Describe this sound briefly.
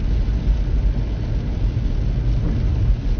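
A car on the highway: a steady, low rumble of road and engine noise.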